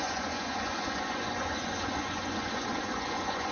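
Steady rushing of a small rocky creek running over low cascades.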